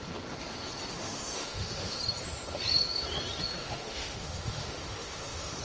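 A small songbird sings a few short, high chirping phrases about one and a half to three and a half seconds in, over a steady outdoor hiss and a low rumble.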